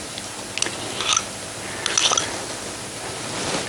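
A fork clinking lightly against a mixing bowl a handful of times, with quiet between, as berries and frozen yoghurt are mashed and mixed together.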